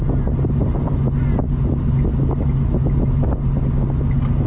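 Steady vehicle running noise: a constant low engine hum under even road or wind noise, with scattered light clicks.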